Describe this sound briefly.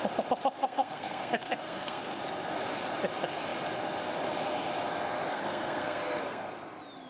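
Parkside PPWD 30 A1 workshop wet/dry vacuum, with a Festool cyclone pre-separator on top, running at full suction as it picks up wood shavings.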